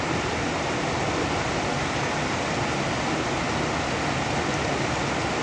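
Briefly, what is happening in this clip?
Water pouring out of culvert pipes under a low concrete causeway and rushing over the stones of a shallow stream: a steady, even rush that does not change.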